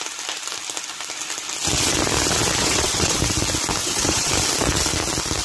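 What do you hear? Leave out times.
Shallots and garlic sizzling and crackling in hot oil in a wok.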